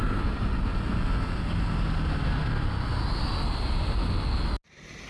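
Bajaj Pulsar NS160 single-cylinder motorcycle being ridden, its engine running steadily under the rush of riding noise. The sound cuts off abruptly near the end, giving way to a much quieter steady background.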